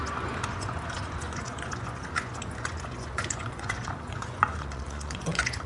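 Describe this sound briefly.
Border collie gnawing and licking a large raw ear: faint wet smacking and clicks of teeth and tongue at irregular intervals.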